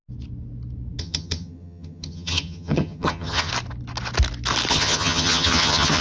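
Hands opening an L.O.L. Surprise plastic ball, with several sharp plastic clicks and snaps. Then the crinkly wrapper inside is unwrapped and crumpled, giving a dense, loud crinkling for about two seconds near the end.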